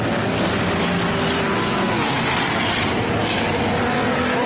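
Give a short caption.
Several race car engines running and revving at once, rising and falling in pitch as the cars lap the dirt oval.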